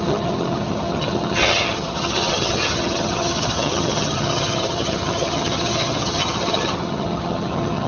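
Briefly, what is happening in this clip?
Homemade engine-driven circular log saw (srekel) running steadily, its blade ripping lengthwise through a mahogany log with a harsh rasping hiss.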